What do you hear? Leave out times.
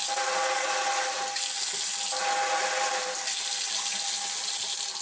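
Water running hard from a newly installed kitchen faucet into a stainless steel sink, the splash changing as gloved hands work at the spout. A steady tone fades in and out through the rush.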